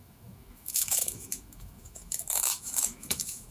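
Paper medical tape being pulled off its roll and torn by hand: a short rasp about half a second in, then a cluster of quick rasps near the end.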